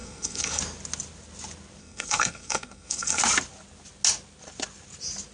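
Hands handling an electric fan's wires and plastic housing during a motor swap: a string of short rustles and clicks, the sharpest click about four seconds in.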